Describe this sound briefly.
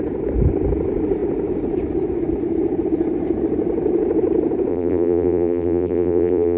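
Balinese bebean kite's guwangan, a bamboo bow hummer with a taut string, droning steadily in the wind with a buzzing, engine-like hum.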